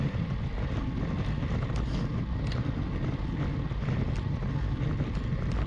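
Wind rumbling steadily on a GoPro HERO 8's microphone while a road bike is ridden uphill, with scattered small clicks over it.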